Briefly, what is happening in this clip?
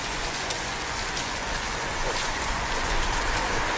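Steady hiss of light rain on a wet street.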